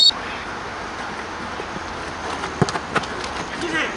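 A referee's whistle gives one short, shrill blast just after the start. About three seconds in, two sharp thuds of the football being kicked.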